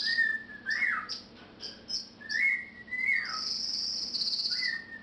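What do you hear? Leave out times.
A cockatiel and a canary whistling together in a duet. The cockatiel repeats short whistle phrases that rise and fall, while the canary breaks in with rapid trilled runs, several of them long and loud.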